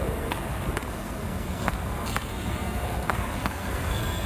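A handful of sharp, unevenly spaced knocks of a tennis ball on the court and racket, over a steady low rumble in the hall.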